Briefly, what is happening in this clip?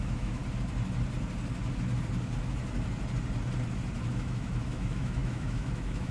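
Combine harvester running steadily while harvesting, heard from inside the cab as an even low engine drone.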